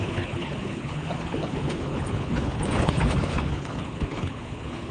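Cabin noise of a 1964 Land Rover Series II on the move: the engine running under steady road noise, with a few short knocks from the cab.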